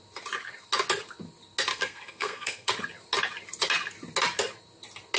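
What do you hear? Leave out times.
Metal spoon stirring in a small glass mug, clinking and scraping against the glass over and over as powdered milk is dissolved in water.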